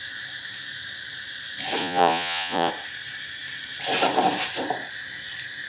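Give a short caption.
Hands working a crumbly egg and milk-powder dough in a plastic bowl.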